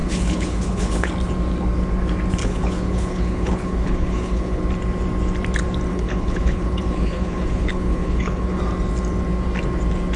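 Close-miked chewing of lobster ravioli, with many small wet mouth clicks, over a steady hum.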